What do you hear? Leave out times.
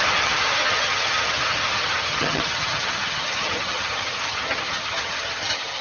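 A few knocks against the pan.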